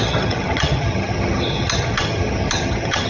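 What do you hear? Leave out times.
Soldering a small eight-pin chip onto a circuit board: a string of short, sharp clicks at irregular intervals as metal tool tips tap against the chip's pins and the board, over a low steady hum.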